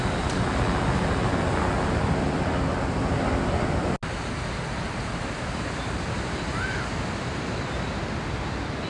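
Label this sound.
surf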